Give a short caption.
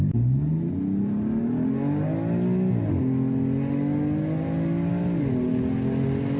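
Car engine heard from inside the cabin, pulling up through the gears: its pitch climbs, drops back at each shift and holds steady while cruising.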